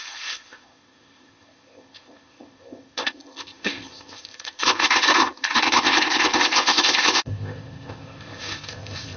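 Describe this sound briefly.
Dry hand-plane wood shavings crackling and rustling as a hand crushes and stirs them, in several loud bursts with quieter rustling between.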